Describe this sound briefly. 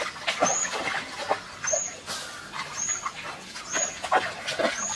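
Bare feet wading and splashing through a shallow, stony stream.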